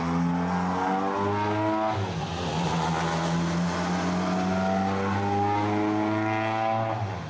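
Škoda Fabia R5 rally car's turbocharged four-cylinder engine accelerating away. Its pitch climbs, drops sharply about two seconds in as it shifts up, then climbs again until it backs off near the end.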